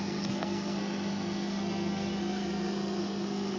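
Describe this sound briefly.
Microwave oven running mid-cycle with a steady hum, roasting a papad.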